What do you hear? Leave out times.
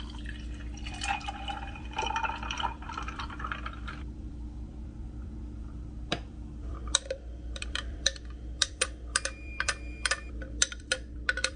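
Small portable blender whipping heavy cream and sugar.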